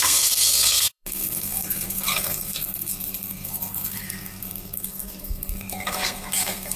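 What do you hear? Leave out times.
Soya chunks frying in hot oil in an aluminium pressure cooker, a loud sizzle while a metal spatula stirs them.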